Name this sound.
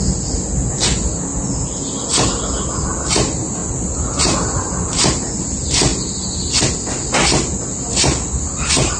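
knife chopping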